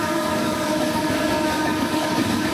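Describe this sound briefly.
Indian Railways locomotive horn sounding a short blast.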